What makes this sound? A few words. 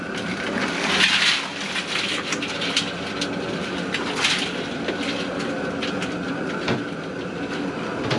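crabs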